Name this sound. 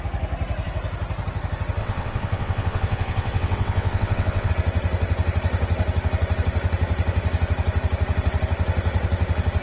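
motorcycle engine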